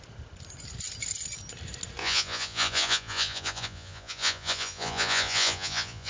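Small foil anti-static bag crinkling and rustling as it is handled, starting about one and a half seconds in as rapid irregular crackles.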